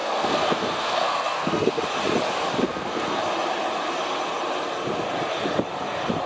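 Boeing 737-800's CFM56-7B turbofan engines running steadily at taxi power, a continuous jet hiss and rumble, with wind buffeting the microphone.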